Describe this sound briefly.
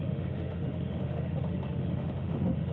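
Motorboat engine running steadily as the boat cruises slowly along the canal: an even, low engine rumble that holds throughout.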